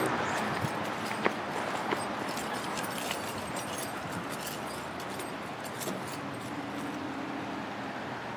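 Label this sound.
traffic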